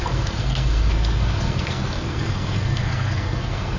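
A spoon stirring a milk-and-flour white sauce in a nonstick pan, with faint liquid sounds and a few light clicks over a low steady hum.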